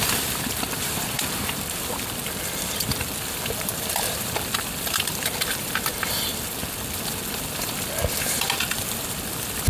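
Spoon clicking and scraping against a small camping pot while eating, over a faint steady hiss. Near the end a loud low rumble starts suddenly.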